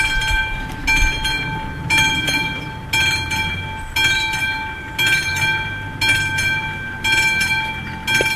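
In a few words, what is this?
crossing bell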